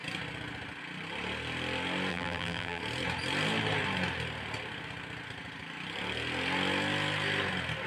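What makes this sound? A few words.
engine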